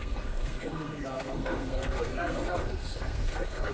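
Hoofbeats of harness horses trotting on grass as they pass pulling sulkies, with people talking in the background.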